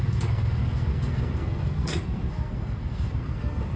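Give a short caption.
An engine running steadily at idle, a low even rumble, with a few sharp metallic knocks over it.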